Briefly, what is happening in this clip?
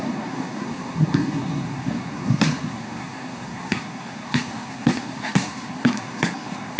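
Basketball dribbled on an asphalt court.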